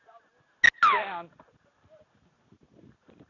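A short shout, then a brief high whistle, then the sharp thud of a boot striking the rugby league ball about a second and a quarter in, followed at once by a shouted call falling in pitch. Soft scattered thumps of running players follow.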